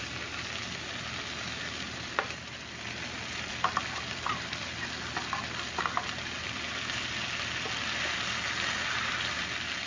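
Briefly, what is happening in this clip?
Corned beef with diced potatoes and tomatoes sizzling in a frying pan while being stirred with a spatula.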